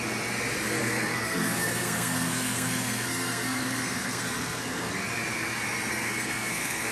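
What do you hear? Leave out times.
Vacuum cleaner running continuously while being pushed in slow passes.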